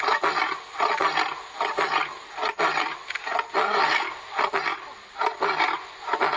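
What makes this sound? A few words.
lion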